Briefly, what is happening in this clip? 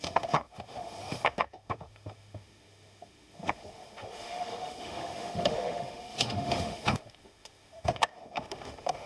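A plastic kayak being handled and lifted out of the water, heard through a camera mounted on the kayak: irregular knocks and thumps with stretches of rubbing and scraping against the hull.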